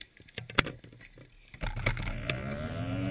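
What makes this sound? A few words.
dive scooter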